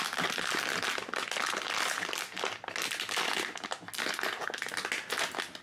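Silver foil blind-bag pouch crinkling and crackling as hands pull and pick at it, struggling to tear it open.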